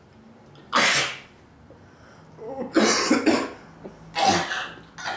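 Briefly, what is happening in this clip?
A young man coughing hard in a series of short, harsh coughs, head bent forward after eating cold canned ravioli.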